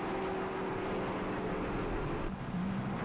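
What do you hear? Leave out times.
Diesel engine of a Case IH 540 tractor running steadily.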